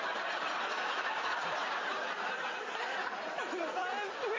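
Studio audience laughing steadily, many voices together, with a single voice rising out of it near the end.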